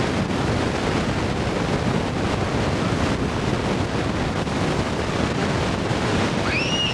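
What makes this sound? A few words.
wind noise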